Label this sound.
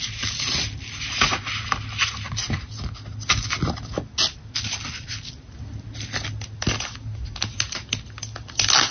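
plastic bag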